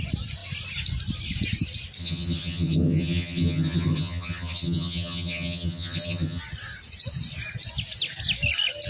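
Many small birds chirping and calling in quick, overlapping notes over a steady high insect hum. Low rumbles of wind on the microphone come and go, the strongest about two and a half seconds in.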